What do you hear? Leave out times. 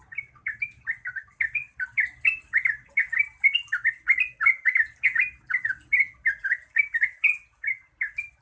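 Yellow-vented bulbul (trucukan) singing its ropel.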